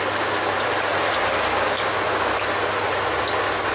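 A person chewing food, with a few faint irregular mouth clicks over a steady hiss and low hum.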